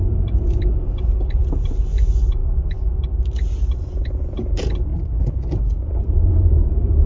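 A car driving, heard from inside the cabin: a steady low engine and road rumble with faint scattered ticks, growing louder over the last couple of seconds.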